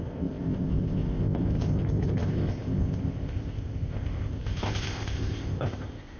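Wind buffeting the microphone on a mountain bike riding down a dirt trail, with a steady low rumble of tyres and two sharp knocks from the bike late on.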